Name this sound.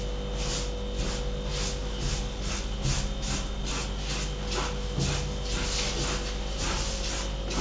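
scraping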